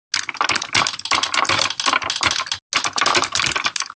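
Typing on a computer keyboard: a fast, irregular run of key clicks, broken by a couple of brief pauses.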